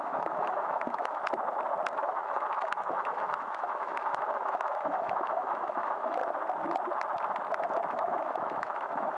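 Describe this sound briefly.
Muffled underwater ambience heard through a submerged camera: a steady, dense water rush with gurgling and frequent faint clicks and crackles.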